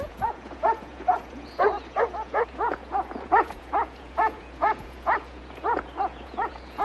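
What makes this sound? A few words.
dog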